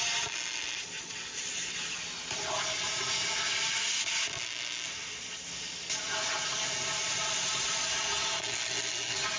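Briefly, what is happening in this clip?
Plasma cutter cutting through the lid of a steel drum.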